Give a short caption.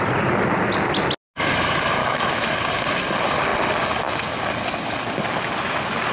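A car driving on a gravel road: steady rumble of tyres on gravel, mixed with wind noise.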